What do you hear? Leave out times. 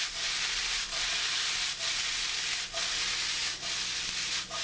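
Chopped cabbage and onion sizzling in bacon fat in a frying pan while the pan is tossed.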